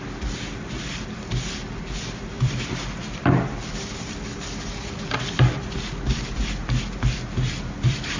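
A folded tissue rubbing back and forth over a painted panel, faint repeated wiping strokes that wipe marker scribbles off the washable paint. Light knocks come about three and a half seconds in and again about five and a half seconds in.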